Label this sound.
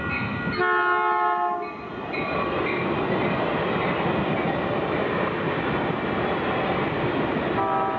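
train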